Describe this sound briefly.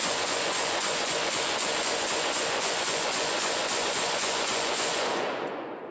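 AR-15 pistol fired in a fast semi-automatic magazine dump.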